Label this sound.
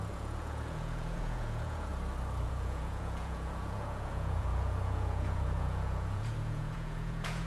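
car engine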